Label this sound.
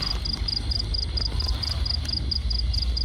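cricket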